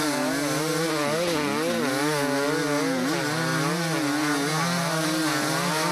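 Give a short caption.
Enduro dirt bike engine revving hard under load, its pitch rising and falling unevenly with the throttle.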